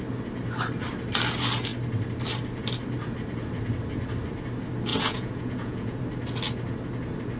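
Small plastic Lego pieces clicking and rattling against each other as a hand sifts through a loose pile of parts: faint, scattered clicks in a few short bursts.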